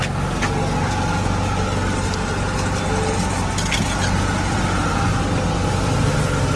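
A loud, steady idling engine drone with a low hum, broken by a few short clicks and crinkles of aluminium foil as food is wrapped.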